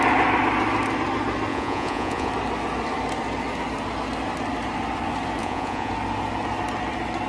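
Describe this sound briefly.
Lionel O-gauge American Freedom Train running past on three-rail track.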